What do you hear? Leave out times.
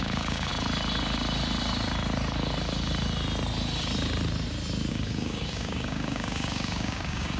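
EC135 air-ambulance helicopter hovering and setting down on its skids, with a heavy rotor beat.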